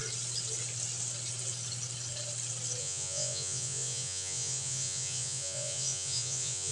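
Chicken pieces frying in a wok of hot oil: a steady sizzle with scattered small pops and crackles.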